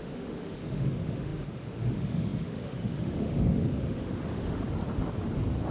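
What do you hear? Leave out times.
Thunder from a nearly continuous lightning storm, rumbling and swelling in several long waves.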